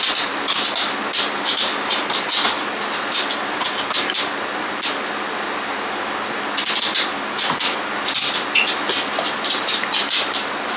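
Boston terrier's toenails clicking on a hard wood-laminate floor as it steps and shifts about: runs of quick, sharp, irregular ticks with a pause of a second or two in the middle.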